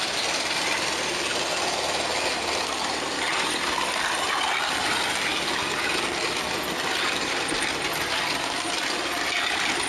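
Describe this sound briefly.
HO scale model train running on metal track, picked up from the camera-carrying locomotive.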